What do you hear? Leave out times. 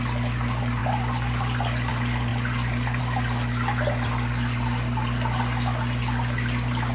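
Aquarium filter running: a steady low hum, with water bubbling and trickling in small, irregular ticks and drips.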